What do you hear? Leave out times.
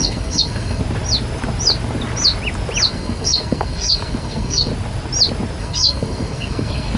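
Newly hatched ducklings peeping.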